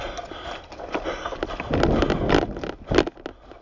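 Footsteps crunching and scuffing through snow, with clothing and gear rustling close to the head-mounted microphone, loudest about two seconds in, and one sharp knock a little after three seconds.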